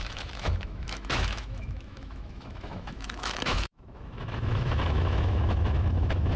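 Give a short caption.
Loaded metal shopping trolley being pushed, its wire basket rattling and knocking over the shop floor. After a short break.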